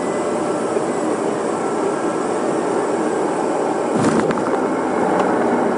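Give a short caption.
Steady cabin noise of an airliner on final approach: jet engines and rushing air with a thin steady whine.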